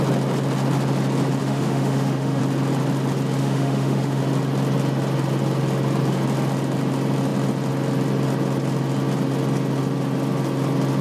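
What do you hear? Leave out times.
Helicopter engine and rotor running steadily, heard from inside the cabin as it moves down the runway and lifts off: a loud, even drone with a strong low hum.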